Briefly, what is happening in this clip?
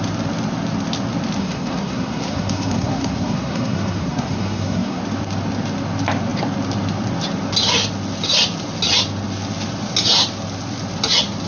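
Rice sizzling as it stir-fries in a wok, with a spatula scraping and clacking against the pan in quick strokes.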